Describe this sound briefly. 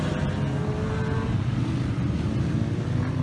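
Several motorcycles riding past one after another, their engines revving up and down through the gears.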